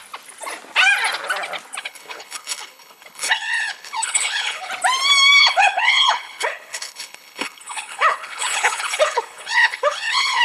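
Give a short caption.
African wild dogs and a spotted hyena squabbling over a kill: bursts of high-pitched twittering and squealing calls that rise and fall in quick series, with short pauses between the bursts.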